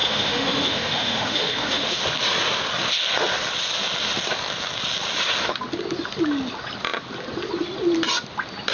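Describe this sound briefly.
Running, splashing water with short low bird calls now and then, like cooing.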